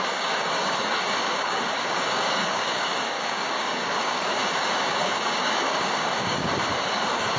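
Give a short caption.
River water rushing through a shallow rapid, churning white over submerged stones: a steady rush of water.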